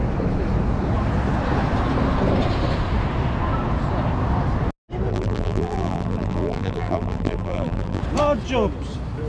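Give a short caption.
Wind buffeting the microphone outdoors as a steady low rumble, with a few light clicks as a cardboard box and the appliance packed in it are handled.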